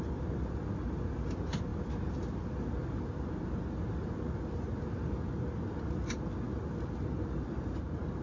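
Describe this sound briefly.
Steady, loud roar of an Airbus A321neo's engines and airflow heard inside the passenger cabin.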